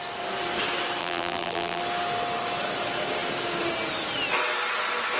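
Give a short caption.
CNC wood router's spindle running and cutting a wood panel: a loud steady whine over a dense cutting hiss.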